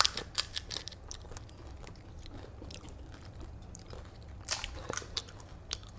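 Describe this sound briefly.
Crisp, hollow pani puri shells cracking and crunching as two people bite into them and chew.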